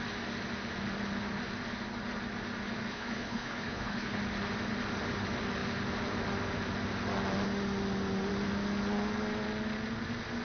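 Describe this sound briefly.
Multirotor drone (DJI F450 quadcopter) in flight, its brushless motors and propellers humming steadily over a rush of noise.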